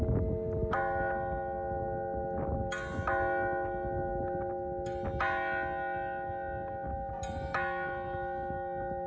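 Large bronze bell struck with a wooden mallet four times, about every two seconds. Each stroke is a sharp clang followed by long ringing in several steady tones, which carries on under the next stroke.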